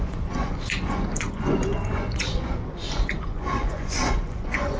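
A person chewing a mouthful of food close to the microphone, with irregular short mouth clicks and smacks.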